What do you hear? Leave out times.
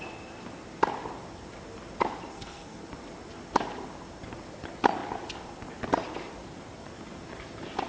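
Tennis rally on a hard court.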